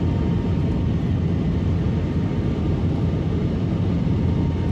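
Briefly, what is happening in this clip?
Steady engine and airflow noise inside a passenger airliner's cabin, with a faint thin whine over it.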